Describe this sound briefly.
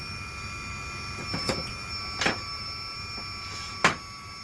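RC hydraulic excavator, a model CAT 336D, with its hydraulic pump running in a steady high whine as the boom and bucket move.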